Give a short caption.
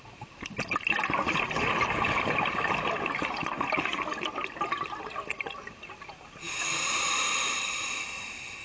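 Scuba diver breathing through a regulator.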